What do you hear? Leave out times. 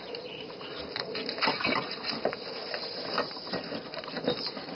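Scattered clicks and light plastic knocks, about a dozen irregular strokes, as a flat screwdriver pries and wiggles at the plastic electrical connector of an EVAP purge solenoid. Underneath is a steady background noise.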